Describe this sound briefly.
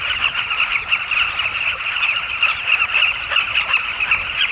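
A dense, continuous chorus of a carmine bee-eater nesting colony: many birds calling at once in short overlapping calls, with no break or change.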